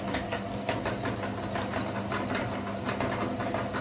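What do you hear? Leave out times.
Belt-driven meat grinder running, its auger crushing a soft egg-shaped object: a steady motor hum under a dense crunching rattle.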